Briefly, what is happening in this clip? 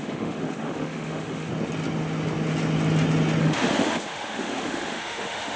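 Diesel engine of a MAN truck carrying a drum wood chipper, running as the truck moves.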